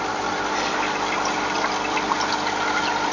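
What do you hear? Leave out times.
Aquarium filter running: water trickling and splashing steadily, over a low steady hum from the pump.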